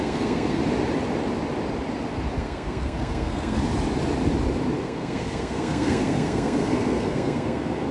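Sea surf washing on the shore, a steady rush of waves that swells and eases gently, with wind buffeting the microphone.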